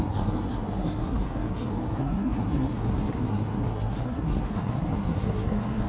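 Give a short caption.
Outdoor park ambience.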